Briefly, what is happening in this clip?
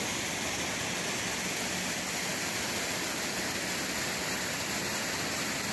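Shallow stream flowing and splashing over rocks and small cascades: a steady, even rush of water.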